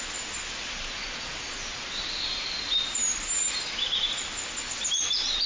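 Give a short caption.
Small birds chirping, with many short, high calls and quick trills, faint over a low steady hiss.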